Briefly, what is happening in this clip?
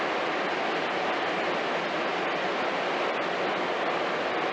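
Rubber-tyred Montreal Metro train running at speed through a tunnel, heard from inside the car: a loud, steady rushing noise.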